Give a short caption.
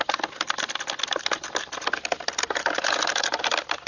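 Irregular clicks, knocks and light metal clatter, with rustling between them, as hands handle parts and covers on a portable bandsaw mill's engine.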